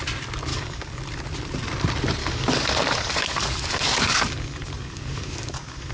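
Fire crackling and popping inside a 55-gallon steel drum burn barrel as freshly loaded feed bags catch, over a steady low rumble. The crackles come thickest in the middle.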